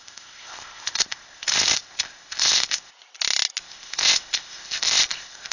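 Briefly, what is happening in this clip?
A chisel chopping out a hexagonal recess for a nut in a wooden vise jaw.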